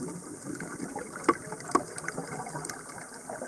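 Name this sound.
scuba bubbles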